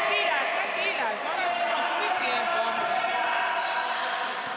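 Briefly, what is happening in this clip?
Basketball game in an echoing sports hall: a ball bouncing on the wooden court amid players' calls and voices.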